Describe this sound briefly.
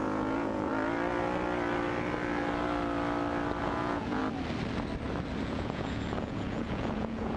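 Can-Am Renegade 850 XXC quad's Rotax V-twin running through a Yoshimura exhaust while riding.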